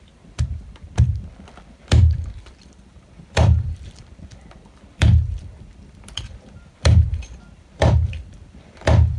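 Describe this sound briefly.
A heavy knife chopping bony buffalo meat on a wooden log chopping block.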